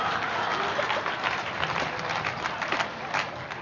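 Audience applauding, a dense patter of many hands clapping that dies down near the end.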